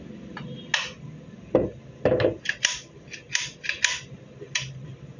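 A string of about eight sharp metallic clacks, irregularly spaced, from the mechanism of a 30-bore MP5-pattern rifle being worked by hand while it is assembled, its part just oiled to make it move freely.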